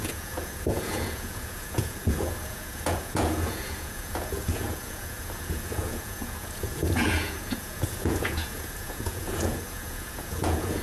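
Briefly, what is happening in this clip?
Wooden spoon stirring a thick sesame paste in a metal pot, scraping through it and knocking against the pot's sides in an uneven rhythm, with a few sharper knocks.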